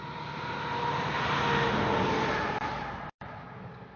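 A road vehicle passing by: engine and tyre noise swelling to a peak about two seconds in, then fading away. The sound cuts out for an instant just after three seconds.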